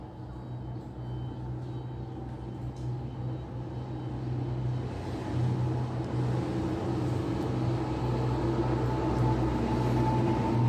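A motor vehicle's engine running, a low steady hum that grows louder toward the end.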